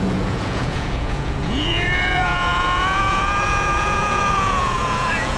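A man's long, strained wailing cry, held at a high pitch, that drops away about a third of half a second in. A second long, wavering cry starts about one and a half seconds in and fades near the end, over a low rumble.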